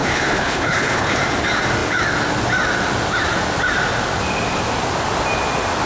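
A crow cawing about seven times in quick succession over a steady background hiss.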